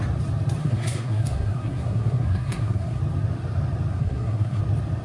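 Steady low rumble of background noise, with a few faint light ticks of a marker working on paper.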